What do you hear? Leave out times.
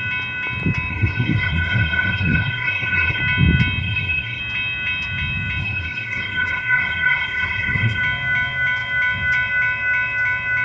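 Railroad crossing warning bell ringing steadily with rapid, evenly spaced strikes while the gates are down. Irregular low rumbles sound underneath it.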